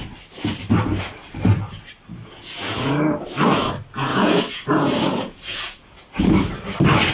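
Rottweilers, an adult and a puppy, vocalising at each other: a run of short yaps, then several drawn-out whining calls, and two louder, deeper calls near the end.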